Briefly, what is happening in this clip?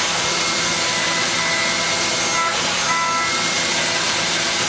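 Kitamura Mycenter-4XiF vertical machining center milling SKD11 tool steel with an end mill.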